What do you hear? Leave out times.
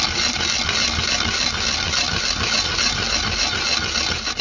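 Wooden pestle pounding and grinding roasted fenugreek and mustard seeds in a stone mortar.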